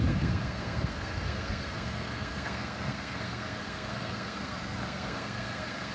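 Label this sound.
siren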